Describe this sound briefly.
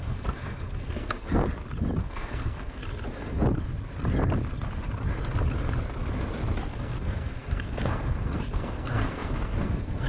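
Wind buffeting the microphone on a downhill mountain bike running fast down a dry dirt and rock trail, with a steady rumble of tyres on the ground and frequent sharp knocks and rattles as the bike hits bumps.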